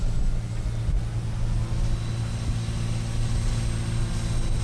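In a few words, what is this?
RC airplane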